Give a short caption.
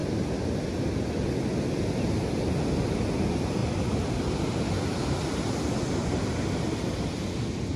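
Ocean surf breaking on a beach.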